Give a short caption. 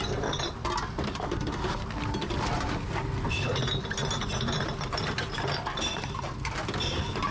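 Glass bottles and aluminium cans clinking and rattling against each other as they are handled and pushed into the intake ports of reverse vending machines, over a steady low hum.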